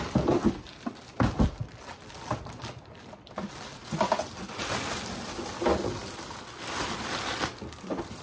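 Clear plastic wrapping bag crinkling and rustling as it is handled and pulled off a boxed sewing machine, with a few sharp knocks in the first two seconds as the machine is lifted out of its cardboard box.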